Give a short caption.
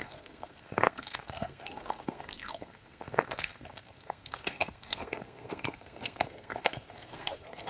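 Close-miked chewing and biting of a soft white food, with frequent sharp wet mouth clicks and smacks at an uneven pace.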